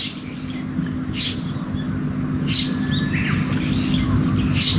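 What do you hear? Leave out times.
Wild birds chirping and calling over and over, over a steady low hum.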